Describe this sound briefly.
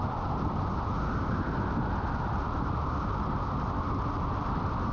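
Honda SH300 scooter riding at a steady road speed: an unbroken rush of wind on the microphone mixed with engine and tyre noise.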